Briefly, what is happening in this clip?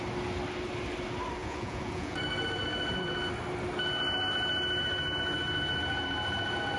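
Giant pendulum ride running on a test cycle.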